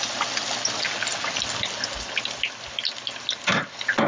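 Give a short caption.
Battered shrimp deep-frying in hot oil in an electric deep fryer: steady crackling and popping.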